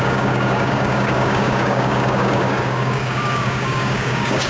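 Heavy diesel vehicle engine running steadily with a low hum. Thin high tones hold and bend slightly over it, and there is a short sharp sound near the end.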